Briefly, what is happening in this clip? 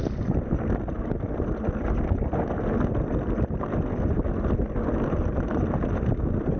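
Loud wind rushing over the microphone of a camera riding on a mountain bike in motion. Tyre noise and frequent short knocks and rattles come from the rough track.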